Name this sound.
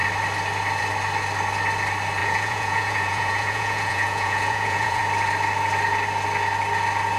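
lathe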